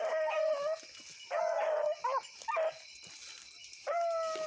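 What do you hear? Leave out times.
Rabbit hounds baying on a running rabbit.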